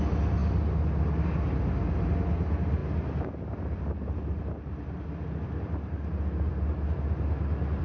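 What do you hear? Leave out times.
A CSX freight train's diesel locomotives passing close by, their engines running with a deep, steady drone.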